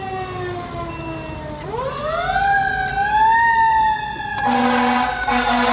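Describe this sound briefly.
Fire engine siren wailing, slowly falling in pitch and brought back up several times, heard from inside the truck's cab. Air horn blasts cut in over it.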